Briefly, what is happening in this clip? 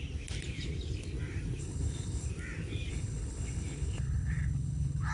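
Crows cawing.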